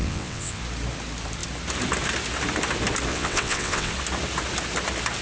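Rain falling in a pine forest, drops pattering on foliage and needle-covered ground over a steady low rumble. The patter grows denser about one and a half seconds in.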